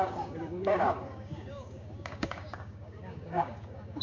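Men's voices and background chatter from players and spectators, loudest in the first second. A couple of sharp clicks come a little over two seconds in.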